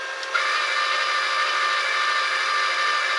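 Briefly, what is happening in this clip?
An inverter flux-core wire welder's wire-feed motor runs as a steady whine in four stretches with short pauses between them, pulling tubular flux-core wire off the spool and through the torch cable. A steady lower hum continues underneath.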